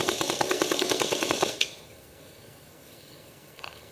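Pneumag paintball marker fired in a rapid burst of about two seconds, roughly eight shots a second.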